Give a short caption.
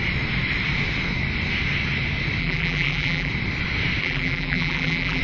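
Steady, unbroken chorus of night insects such as crickets, over a constant low rumbling hiss from the webcam's microphone.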